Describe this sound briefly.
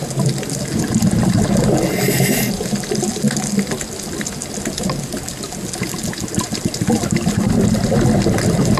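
Scuba regulator breathing heard underwater.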